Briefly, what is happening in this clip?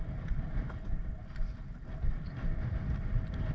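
Wind rumbling on an action camera's microphone during a steady walk, with regular footsteps and the light tap of a trekking pole on a tarmac lane. A faint thin steady whine sits underneath.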